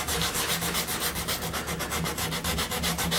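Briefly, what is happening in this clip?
Hand sanding of carved wood with a strip of 150-grit cloth-backed sandpaper pressed under the fingertips.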